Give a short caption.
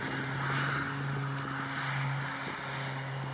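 The small turbine engine of a radio-controlled Black Horse Viperjet model jet, whining and rushing as the jet flies around.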